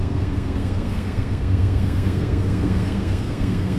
Ostrava-Mariánské Hory a Hulváky, Česká republika - Pod
Below, but not entirely under the railway bridge.
Ostrava-Mariánské Hory a Hulváky, Czech Republic, 8 November 2013